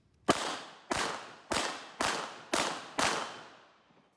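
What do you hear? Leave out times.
Handguns firing.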